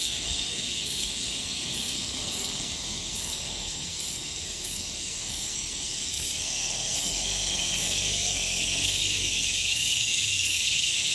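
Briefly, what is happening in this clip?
Bush insect chorus.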